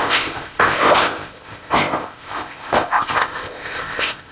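A heavy nylon carry bag holding a packed inflatable boat rustling, with a few soft knocks as it is set down on a platform scale and shifted into place, the sharpest knock about three seconds in.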